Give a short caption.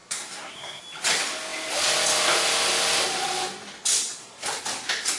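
BASS 3200 automatic zipper-sewing unit working through two machine cycles: rapid clacks of pneumatic actuators, long hissing blasts of compressed air, and short runs of the sewing head with a steady whine.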